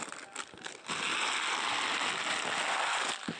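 Foil trading-card pack wrapper being torn open and crumpled in the hands: a few light crackles, then about two seconds of loud, dense crinkling that stops abruptly.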